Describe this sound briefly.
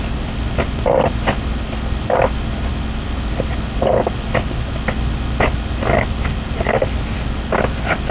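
Paper shopping bag rustling and crinkling in short, irregular bursts as it is handled and pulled open.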